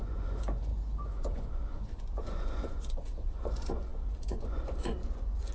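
A hand-operated fluid transfer pump being worked, its strokes repeating about once or twice a second as gear oil is pumped into a manual gearbox, over a steady low rumble.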